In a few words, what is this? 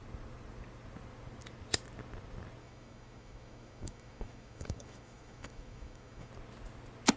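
lighter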